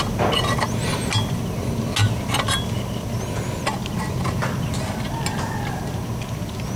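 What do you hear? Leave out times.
Light clicks and taps of a speedometer dial face being handled and seated in its gauge housing by hand.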